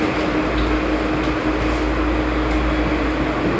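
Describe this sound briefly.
Steady background noise: an even hiss with a low hum and a steady tone, and a few faint ticks.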